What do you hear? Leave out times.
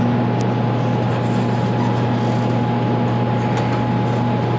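Steady hum and airy hiss of equipment cooling fans and air conditioning in a telecom room.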